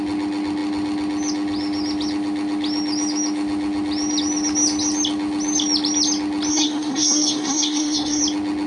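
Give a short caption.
Baby chicks peeping: quick high chirps, each falling in pitch, coming in busy runs with short lulls, over a steady low hum.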